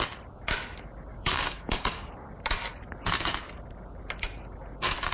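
Go stones clicking sharply onto the board as a variation is laid out move by move: about ten separate clacks at uneven intervals.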